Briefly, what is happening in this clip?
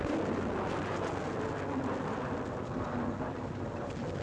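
Heavy artillery fire.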